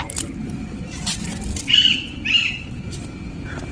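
Two short, high animal calls about half a second apart, over a steady low background rumble, with a few light clicks near the start.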